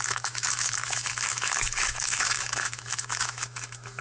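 Foil trading-card pack wrapper being crinkled and pulled open in the hands: a dense, irregular crackling that dies down about three seconds in. A steady low hum runs underneath.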